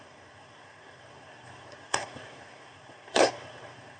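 Two sharp clicks or knocks about a second and a quarter apart, the second louder, as the small eyeshadow palette is handled between swatches.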